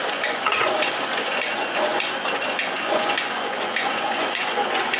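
Belt-driven Rhodes metal shaper running, a steady mechanical clatter with a sharp click repeating about twice a second as the ram strokes back and forth.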